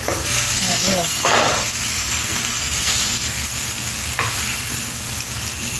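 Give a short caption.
Chicken drumsticks frying in hot oil in a steel pan, with a steady sizzle. A few short clicks and scrapes from tongs or a utensil against the pans are heard scattered through it.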